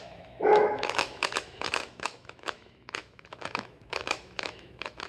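A 3x3 Rubik's cube being turned quickly by hand: a run of quick plastic clicks and clacks as the layers snap round, about three or four a second, at an uneven pace.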